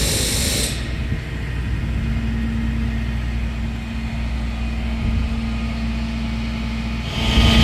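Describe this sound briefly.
A vehicle engine running steadily at idle.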